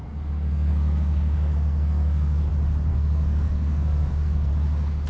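Steady low drone of a Nordhavn 55 trawler's diesel engine running underway, heard from the pilothouse. About half a second in it swells into a louder, even low rumble, which cuts off abruptly near the end.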